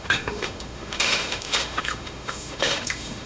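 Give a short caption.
A styrofoam takeout box being handled while fried appetizers are taken out of it onto a plate: soft foam rustling and scraping, broken by a few sharp clinks on the hard plate.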